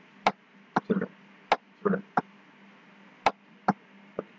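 About ten sharp computer-mouse clicks at an irregular pace, a few of them duller, over a faint steady hum.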